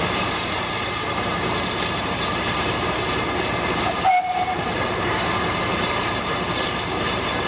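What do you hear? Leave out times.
Steam locomotive No. 9351 in steam, giving a steady, even hiss with faint steady tones while it is slowly turned on a turntable.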